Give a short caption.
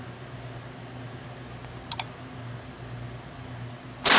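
A slingshot with flat rubber bands fired at a metal target.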